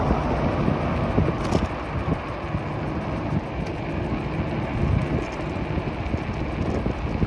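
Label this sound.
wind noise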